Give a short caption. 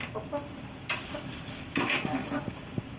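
Rooster clucking softly a few times, with several sharp clicks or taps.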